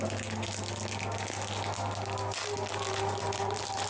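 A small clear plastic wrapper crinkling and crackling in quick, irregular bursts as fingers pick it open to free a plastic ring.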